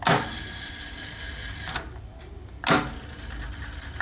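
Cassette deck transport keys clicking as they are pressed, four sharp clicks, the loudest near the start and about three seconds in, with a faint steady whir of the deck's tape transport running between presses.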